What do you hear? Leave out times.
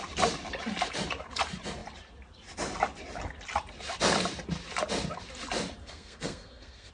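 A pig chewing watermelon with rapid, wet crunching and smacking.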